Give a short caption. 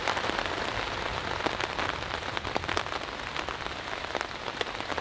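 Steady rain, with many separate drops ticking sharply over the even hiss of the downpour.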